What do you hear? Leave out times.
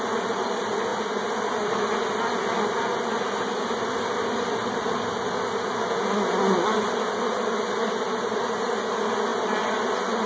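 Many honey bees buzzing in flight around an opened hive with exposed comb: a steady, wavering hum that swells briefly a few times.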